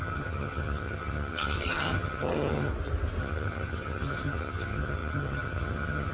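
Electric fan running steadily, with a brief louder clatter and rustle a little under two seconds in and a few light clicks.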